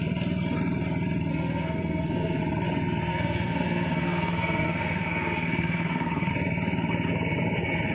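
Royal Enfield Bullet's single-cylinder engine running steadily at cruising speed, heard from the rider's seat as an even, rapid beat of exhaust pulses.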